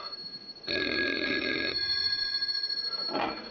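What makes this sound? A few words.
telephone bell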